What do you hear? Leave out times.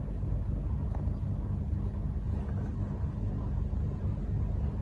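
Steady low rumble and hum with no distinct events.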